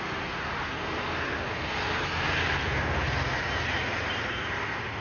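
Road traffic going by: a vehicle's low engine rumble that grows louder in the middle and eases off near the end, over a steady traffic hum.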